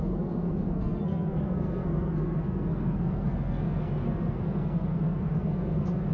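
Steady low drone of a ship's machinery heard on the open deck, with a few faint clicks near the end.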